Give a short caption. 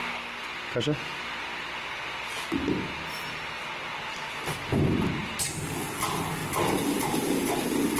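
A W-F700-02 twin-nozzle weigh filling machine filling two plastic pails.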